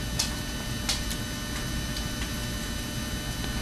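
Steady low hum and rumble, with a few faint, irregular ticks.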